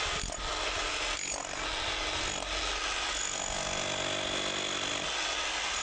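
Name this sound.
breaker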